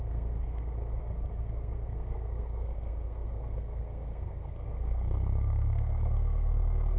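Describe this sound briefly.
Cessna 172's piston engine and propeller heard from inside the cockpit, running at low power on the runway.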